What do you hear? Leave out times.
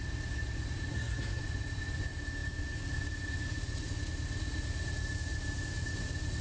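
Norfolk Southern freight train approaching behind AC44C6M locomotive 4113: a steady low rumble that grows slightly louder.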